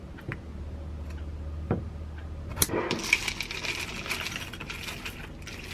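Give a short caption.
Kitchen prep clatter.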